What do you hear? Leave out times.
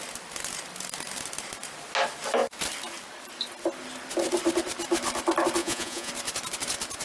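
Small wooden blocks being handled on a wooden workbench: a string of sharp knocks as they are picked up and set down.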